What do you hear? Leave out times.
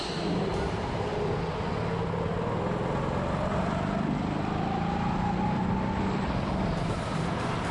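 Go-kart motor whining from onboard the kart, its pitch rising and falling as the speed changes, over steady tyre and road noise.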